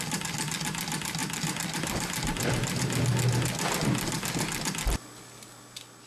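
Homemade candle-heated, ice-cooled Stirling engine running, with a rapid, even ticking from its moving parts and a few heavier knocks. A loud thump comes about five seconds in, after which the sound drops to near silence.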